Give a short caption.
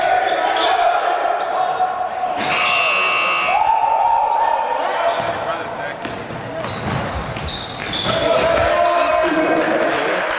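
Basketball bouncing on a hardwood gym floor during play, echoing in a large hall, over voices and held pitched tones.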